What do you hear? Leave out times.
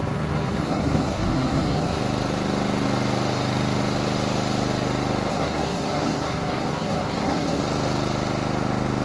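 A motor running steadily at an even pitch, with a constant hiss over it.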